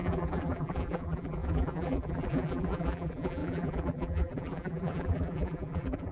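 Wind buffeting the microphone over the rumble of a vehicle driving along a dirt road.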